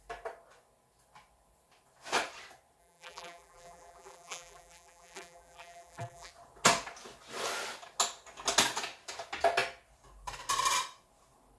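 Paper crafting materials being handled on a work table: a run of light knocks, clicks and paper rustles, with longer stretches of rustling about six and a half and nine and a half seconds in.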